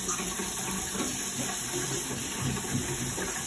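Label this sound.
background noise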